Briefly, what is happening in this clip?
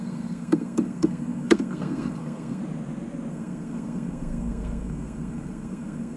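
Laptop keyboard being typed on.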